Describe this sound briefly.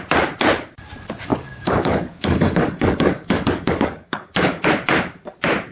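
Hammer tapping wooden inlay pieces down into their recesses in a solid-wood tabletop: rapid bursts of sharp knocks with short pauses between them.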